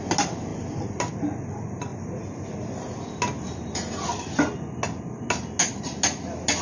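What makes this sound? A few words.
hammer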